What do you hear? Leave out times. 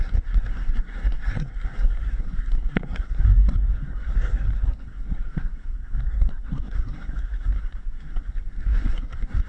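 Wind rumbling on the camera microphone over the hiss and scrape of a snowboard sliding down a slope, with frequent short knocks and chatter as the board crosses bumpy, tracked snow.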